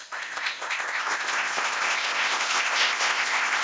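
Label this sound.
audience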